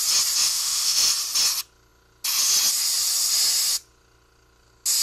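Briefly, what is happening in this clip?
Compressed-air blow gun blowing out the passages of a disassembled four-barrel carburetor, to clear dirt from its jets and holes.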